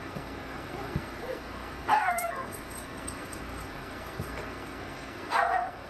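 A dog barking: two loud barks, each falling in pitch, about two seconds in and again near the end.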